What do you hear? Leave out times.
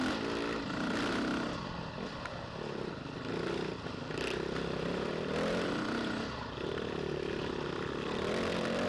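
Beta RR 450 four-stroke single-cylinder enduro motorcycle engine heard up close from the bike, revving up and down over and over as it pulls up a rough dirt climb. Loud throughout.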